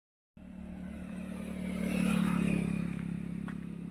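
A motor vehicle engine running, its sound swelling to a peak about two and a half seconds in and then fading, as a vehicle passes by on the road.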